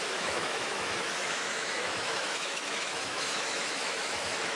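A pack of 1/10-scale electric RC trucks with 13.5-turn brushless motors running laps on a dirt oval: a steady, even whirring hiss of drivetrains and tyres on the dirt.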